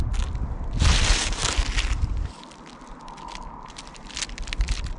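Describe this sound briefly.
Reflective bubble-foil insulation rustling and crinkling as it is unrolled, handled and cut, with scattered sharp clicks and scrapes.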